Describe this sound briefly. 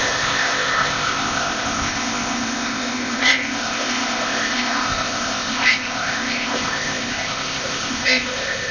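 Woodmaster four-head CNC mortiser running, with a steady hiss and a hum of several steady tones from its spindles.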